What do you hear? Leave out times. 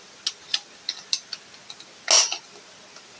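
Sharp plastic clicks and snaps of Blu-ray discs being worked on and off the hubs of a digipak's plastic trays, with light handling of the card packaging.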